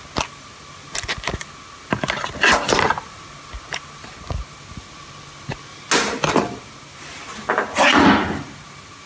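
Handling noise: scattered light clicks and knocks, then a louder rustle about seven and a half seconds in as the camera swings. Under it runs a faint steady whine.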